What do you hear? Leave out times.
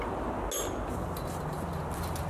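A chain-link fence panel being handled, giving a few light metal clicks and clinks.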